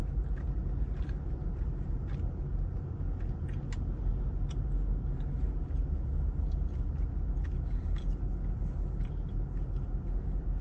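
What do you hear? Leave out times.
Car driving, heard from inside the cabin: a steady low engine and road rumble with scattered faint clicks.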